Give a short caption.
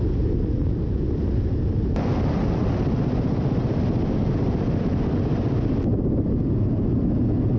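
Ka-52 attack helicopter's rotor and engine noise heard in flight: a loud, steady, dense rumble whose tone shifts abruptly at several cuts.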